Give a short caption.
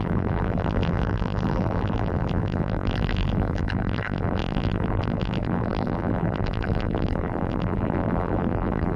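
Steady rumble of wind and road noise on a camera riding on a moving bicycle.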